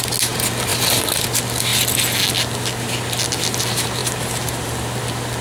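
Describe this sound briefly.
Small metal rhinestone buckles clicking against each other and rustling in a gloved hand as they are handled.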